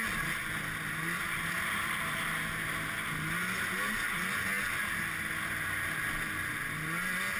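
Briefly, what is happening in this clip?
Arctic Cat Snopro two-stroke snowmobile engine running under way, its pitch rising and falling with the throttle several times. It is heard over a steady rushing noise.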